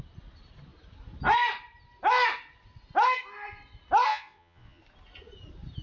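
A dog barking, four barks a little under a second apart, beginning about one and a half seconds in.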